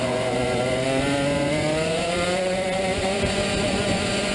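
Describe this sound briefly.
Rotax Max 125cc two-stroke kart engine heard from onboard at racing speed.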